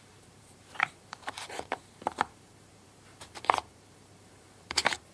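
Small wooden popsicle puzzle pieces being lifted out of their slots in a wooden puzzle board and clicking together in the hand: a few clusters of light wooden clicks and knocks, starting about a second in.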